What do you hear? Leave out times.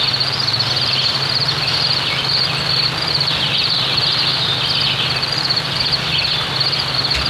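Outdoor chorus of calling animals.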